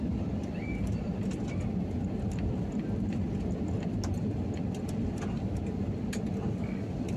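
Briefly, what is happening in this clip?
Airliner cabin noise during the landing rollout just after touchdown: a steady low rumble of wheels and engines.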